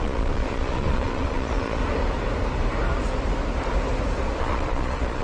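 Low, uneven rumble of a freight train that has passed and is moving away down the line.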